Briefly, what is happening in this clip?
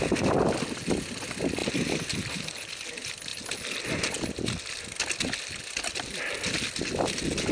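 Footsteps and rustling through grass as someone walks along a rough path, coming in uneven strokes.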